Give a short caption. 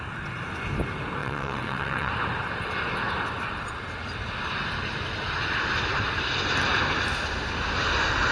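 Airbus A321-231 airliner landing, its IAE V2500 turbofans running with a steady jet noise that grows louder as it comes past.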